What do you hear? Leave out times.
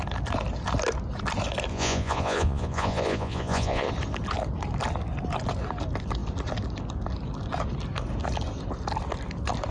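Dog biting, chewing and tearing at a raw whole chicken carcass.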